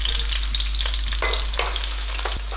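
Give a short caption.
Garlic cloves frying in olive oil in a nonstick wok.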